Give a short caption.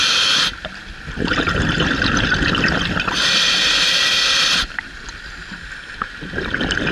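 Scuba diver breathing through a regulator underwater.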